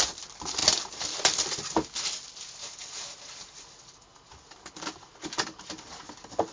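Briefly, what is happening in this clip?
A cardboard collectibles box being handled and opened by hand.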